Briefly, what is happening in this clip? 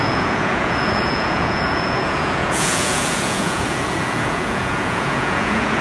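Montreal Metro MR-63 rubber-tyred subway train running alongside the platform with a loud, steady rumble.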